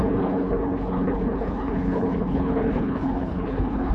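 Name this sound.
engine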